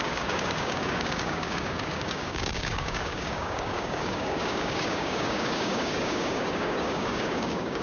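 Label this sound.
explosion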